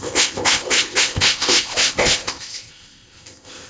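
Pump-spray bottle of Dermalogica Multi-Active Toner misting onto a face in quick repeated sprays, about four a second, that stop a little over two seconds in.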